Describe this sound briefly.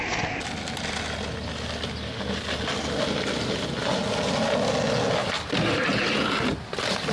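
Skateboard wheels rolling on concrete, with sharp clacks of the board's tail popping and landing.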